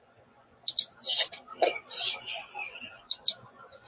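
Computer mouse button clicks: two quick pairs of sharp clicks, about a second in and again about three and a half seconds in, with faint, softer noises between them.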